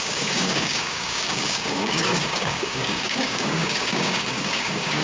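Wrapped gift boxes being handled and shifted, with scattered light knocks and rustles and one sharp knock about three and a half seconds in.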